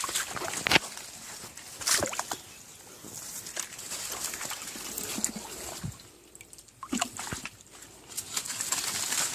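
Hands rummaging through wet leaf litter and shallow stream water, giving irregular rustling and splashing, with a few sharp knocks.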